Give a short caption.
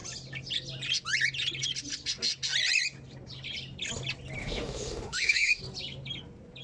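Aviary cockatiels and budgerigars calling at once: a dense, unbroken chatter of squawks and chirps.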